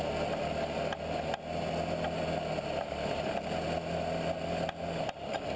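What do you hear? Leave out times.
Can-Am Outlander 650 X mr ATV's V-twin engine running steadily under throttle on a snowy trail, with a few brief dips in level as the throttle eases.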